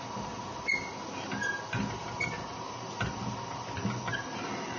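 Steady hiss from a lidded pan simmering on a gas hob, with a few light clicks and knocks, the sharpest about a second in.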